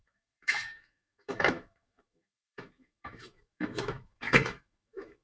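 Black grapes being crushed under a small glass jar pressed down on a perforated metal tray: a string of irregular squishes and knocks, about eight in six seconds.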